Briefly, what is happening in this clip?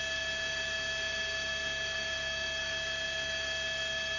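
Steady whine made of several high tones held without any change in pitch or level, over a low steady hum.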